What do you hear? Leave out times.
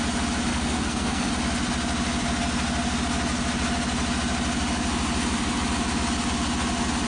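Sawmill band saw running with a steady, loud hum as a hard teak log is fed through the blade.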